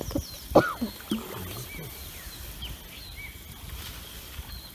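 Forest birds chirping and whistling, with one louder call about a second in that rises and falls, over a low background rumble.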